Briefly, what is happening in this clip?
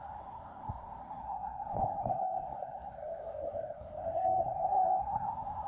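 Civil-defence warning siren wailing.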